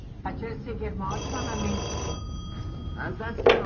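Desk telephone bell ringing once for about a second, its tone dying away over the next second. Voices are heard around it, and there is a short loud sound near the end.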